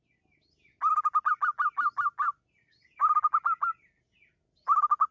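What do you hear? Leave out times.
Zebra dove (perkutut) singing.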